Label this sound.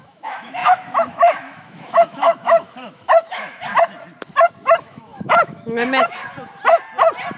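dog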